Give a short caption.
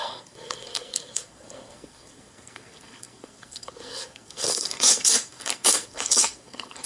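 Close-up mouth sounds of eating spicy shell-on crayfish: chewing, crunching and wet smacks.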